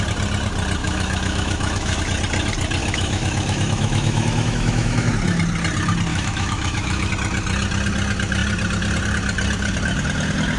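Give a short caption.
Tractor engine sound running with an even low pulsing.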